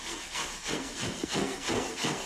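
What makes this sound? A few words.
taping blade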